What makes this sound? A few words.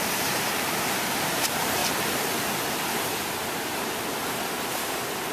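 ocean waves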